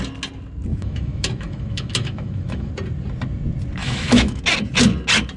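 Cordless drill-driver with a long bit extension, driving the screws that hold the furnace's gas burner assembly in place, with light metal clicks. Quieter handling at first, then from about four seconds in a quick run of short trigger bursts as the screws are run in.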